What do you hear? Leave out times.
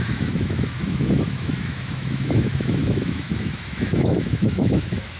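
Crows cawing now and then over an uneven low rumble of wind buffeting the microphone, which is the loudest sound throughout.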